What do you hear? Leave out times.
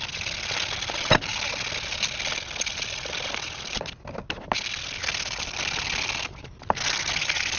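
Wooden palette-knife handles being hand-sanded with 120-grit sandpaper: a steady scratchy rasp of paper rubbing over wood, breaking off briefly a few times between strokes.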